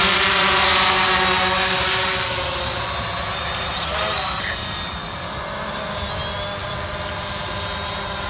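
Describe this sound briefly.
DJI Mavic Pro quadcopter in flight.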